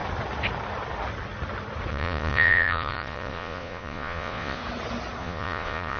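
Road traffic going by below: the steady rush of a lorry and cars passing. About two seconds in, a short beep steps down in pitch and is the loudest sound.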